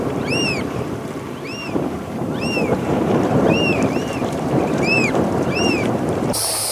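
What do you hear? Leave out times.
American oystercatchers calling.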